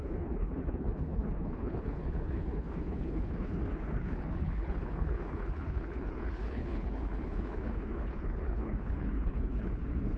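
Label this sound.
jet airliner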